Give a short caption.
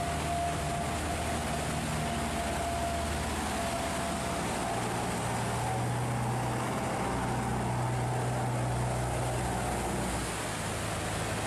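Boat engines running steadily.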